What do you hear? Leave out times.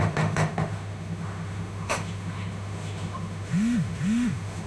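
Wooden spatula stirring and scraping thick, frothy Mysore pak mixture (besan cooked in ghee and sugar syrup) in a pan.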